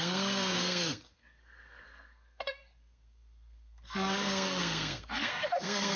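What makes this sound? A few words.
nose blowing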